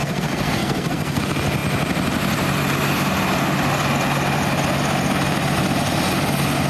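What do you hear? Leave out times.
Boeing CH-47 Chinook tandem-rotor helicopter flying close, its rotors and turbine engines making a steady low drone over a dense rushing noise.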